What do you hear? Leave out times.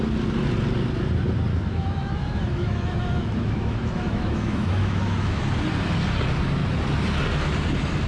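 Motorcycle traffic on a busy street: a steady rumble of engines and road noise.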